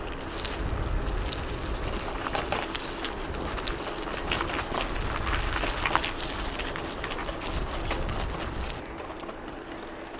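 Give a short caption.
Bicycles rolling along a paved road: tyre noise with wind rumble on the microphone and scattered light clicks and rattles from the bikes.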